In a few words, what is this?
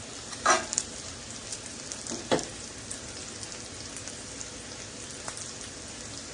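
frying bacon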